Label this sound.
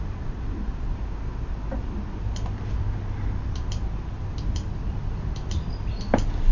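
computer mouse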